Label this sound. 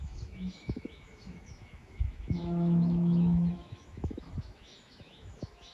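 animal call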